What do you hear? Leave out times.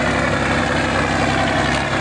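Antique truck engines running as trucks drive slowly past one after another, a steady low engine note.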